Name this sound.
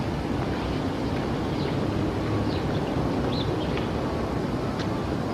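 birds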